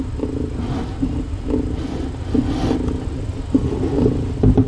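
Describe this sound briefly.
Calico mother cat purring steadily close to the microphone while her kittens nurse, a continuous low rumble broken by a few light clicks.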